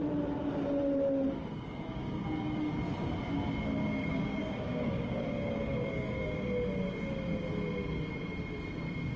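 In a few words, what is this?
metro train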